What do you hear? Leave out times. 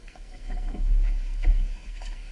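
Sounds of casting and working a rod from a bass boat's front deck.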